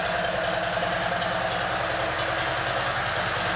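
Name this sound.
motorcycle engine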